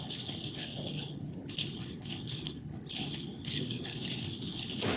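Plastic 3x3 speed cube being turned quickly by hand: a fast, faint clatter of small clicks as the layers turn. Near the end comes a sharper knock as the cube is put down on the table.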